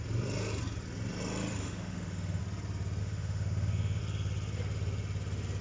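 Motor scooter engine running steadily at idle.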